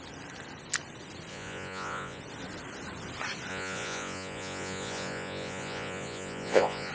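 Steady outdoor wind noise with faint bird calls. A few sharp clicks of fishing tackle being handled come about half a second in and twice near the end, and the pair near the end is the loudest.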